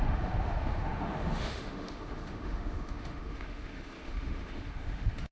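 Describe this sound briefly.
Wind buffeting the microphone over tyre noise while riding along a dirt and gravel track, with scattered clicks and rattles.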